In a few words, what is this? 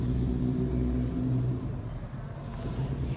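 car engine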